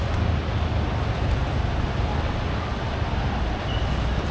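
Steady low mechanical rumble under an even hiss, with a short high beep about four seconds in.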